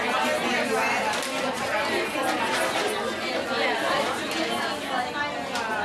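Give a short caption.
Chatter of many women talking at once around banquet tables in a large room. A few short sharp clicks can be heard now and then.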